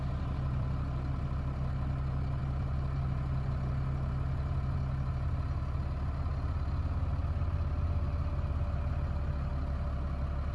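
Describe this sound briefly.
Caterpillar 3126 inline-six diesel of a Peterbilt 330 dump truck running steadily while the hydraulic hoist raises the dump bed.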